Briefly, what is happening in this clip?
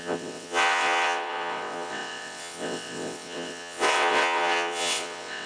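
Diesel freight locomotive's air horn blowing as the train approaches and passes.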